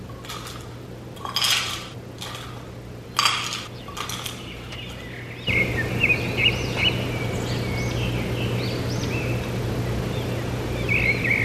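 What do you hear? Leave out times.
A metal spoon clicking and scraping against thin plastic cups a few times.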